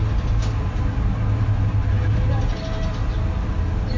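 Steady low rumble of outdoor urban ambience, such as distant road traffic, with a brief click about half a second in.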